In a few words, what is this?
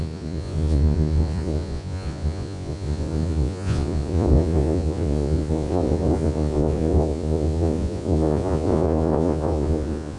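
wind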